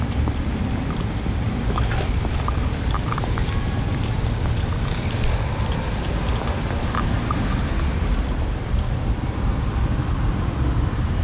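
Wind buffeting the microphone in a steady low rumble over outdoor street ambience, with a few faint clicks and one sharper tick a little under five and a half seconds in.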